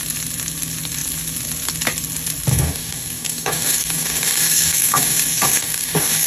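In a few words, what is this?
frying pan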